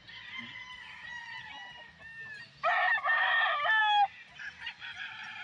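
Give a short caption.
Several gamecocks crowing in turn, their crows overlapping.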